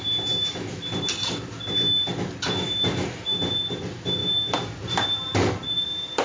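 A metal spatula scrapes and clanks against a large metal wok as rice noodles are tossed, in irregular strokes. A high tone beeps on and off a little more than once a second.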